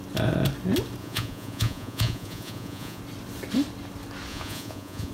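A few light, sharp clicks, like a small bottle knocking against a funnel as it is held upside down to drain the last drops into a graduated cylinder, then a faint steady hum.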